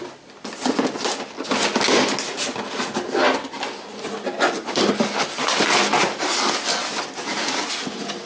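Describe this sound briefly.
Cardboard parcel being opened by hand: a knife slitting the packing tape with scattered scrapes and taps.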